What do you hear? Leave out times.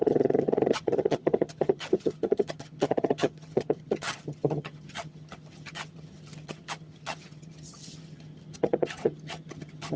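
Glazed floor tiles being tapped down into a wet mortar bed.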